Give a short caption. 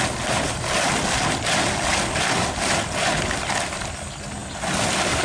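Plastic tarp rustling and crackling as it is handled and shaken against a horse.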